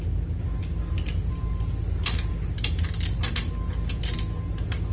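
Irregular metallic clicks and clinks of hand tools working on the mower's small mounting bolts, over a steady low hum.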